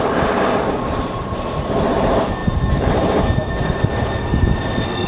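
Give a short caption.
Tobu 30000 series electric train moving slowly along the platform: a steady electric tone over rumbling running noise, with patches of high hiss.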